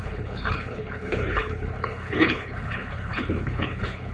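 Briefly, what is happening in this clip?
Close-up chewing and small wet mouth clicks from someone eating rice and fish with their hands.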